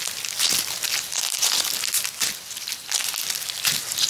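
Foam-ball slime (floam), made slightly sticky, being squeezed, folded and stretched by hand: irregular crackling and sticky snapping, several small crackles a second.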